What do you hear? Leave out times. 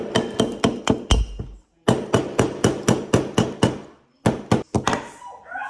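Hammer blows on a silver bangle bracelet held on a steel bracelet mandrel, shaping it round.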